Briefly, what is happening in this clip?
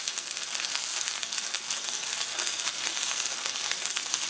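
A low hum.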